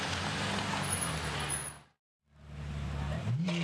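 Straight-piped Ferrari 812 Superfast's V12 running at low revs. The sound cuts out for about half a second, then the engine is blipped twice, each rev rising and falling quickly.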